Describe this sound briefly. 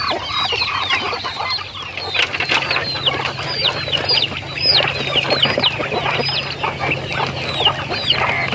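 A flock of caged quail gives many short, high, falling chirps over one another without pause, with scattered pecking ticks as they feed from a trough.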